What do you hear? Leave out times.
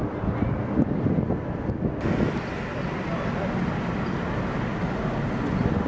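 Outdoor street ambience: road traffic running and passing.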